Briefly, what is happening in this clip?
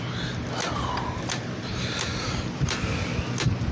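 Cassette tape playing back through a Califone portable cassette player's speaker during a blank stretch of the tape: steady tape hiss and a low hum.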